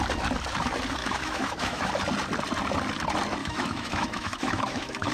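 A thick stream of soda pours from a large plastic jug into a barrel of baking soda and Mentos, splashing and gushing steadily onto the foaming mixture.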